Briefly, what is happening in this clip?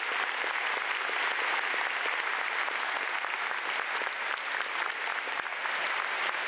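A large audience applauding steadily, a dense mass of clapping with no pause.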